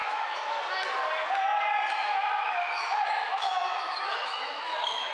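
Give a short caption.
Many overlapping voices of players and spectators in a large echoing sports hall during a youth basketball game, with basketballs bouncing on the hardwood-style court floor.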